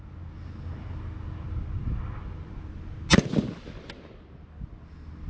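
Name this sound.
rifle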